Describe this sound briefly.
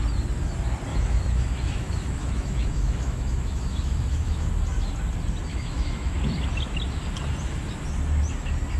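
Outdoor ambience.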